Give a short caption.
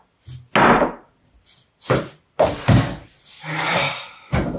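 Wooden knocks and thuds at a dinner table, about seven of them: a glass beer bottle set down on the wooden tabletop and a wooden chair pulled out and sat into.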